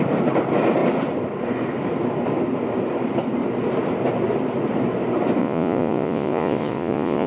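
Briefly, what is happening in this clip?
Running noise inside a Seibu 20000 series electric train, heard from motor car MoHa 20804 at steady speed: a constant hum from the motor car's drive, rolling wheel noise, and clicks of the wheels over rail joints.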